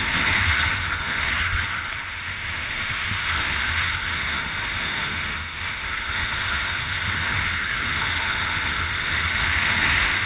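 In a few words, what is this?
wind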